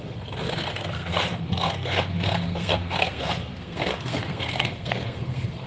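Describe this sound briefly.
Scissors cutting through paper.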